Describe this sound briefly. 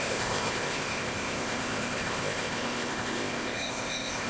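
Dry ice production machinery running steadily: a constant dense mechanical noise with a steady hum.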